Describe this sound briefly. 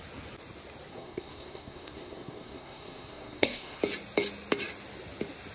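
Metal cooking utensils knocking and clinking against cookware.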